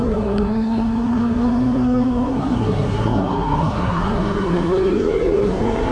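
2009 Kawasaki ZX-6R's inline-four sport-bike engine through a full aftermarket exhaust, pulling steadily with its pitch rising slowly as the bike gathers speed, over loud wind rush.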